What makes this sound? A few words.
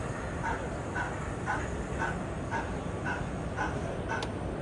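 model locomotive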